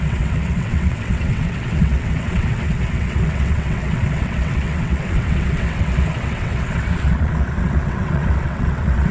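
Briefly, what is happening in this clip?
The nine-cylinder radial engine of an Antonov An-2 biplane running on the ground with a steady, rough rumble.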